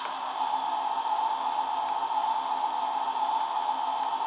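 Steady steam hiss played by the DCC sound decoder of a Jouef (Hornby) H0 SNCF 141R model steam locomotive through its small onboard speaker. It starts just after a whistle cuts off.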